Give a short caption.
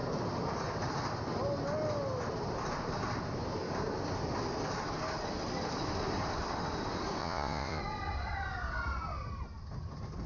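Mine-train roller coaster running through a tunnel, its cars rumbling and clattering steadily along the track.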